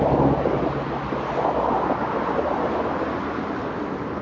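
Steady outdoor traffic rumble and hiss of city street ambience, easing slightly after the start.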